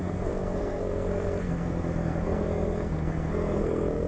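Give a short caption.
Motorcycle engine under way, accelerating in repeated surges.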